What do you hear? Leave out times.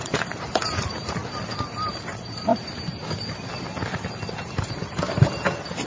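Donkey hooves shuffling and stepping on dry, stony ground, with scattered sharp knocks.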